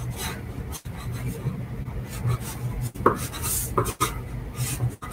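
Pencil strokes scratching across drawing paper: a string of quick, faint sketching strokes, the strongest a little past the middle.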